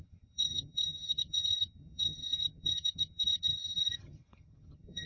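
Metal detector sounding a high-pitched target tone in a run of broken beeps, then one short beep near the end: the signal of buried metal, a target reading 89. A low rough noise runs underneath.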